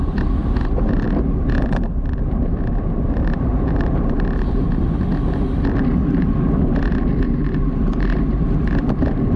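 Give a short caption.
Wind rushing over the microphone of a Garmin VIRB action camera while riding in a bicycle race, with road noise and frequent short clicks and rattles from the bike.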